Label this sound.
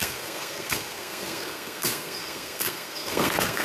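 chopping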